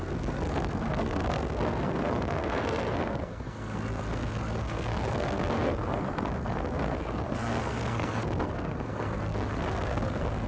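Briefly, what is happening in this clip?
Four-wheeler engine running steadily under way, with loud wind buffeting the microphone.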